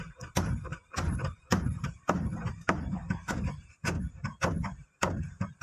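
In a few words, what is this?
hammer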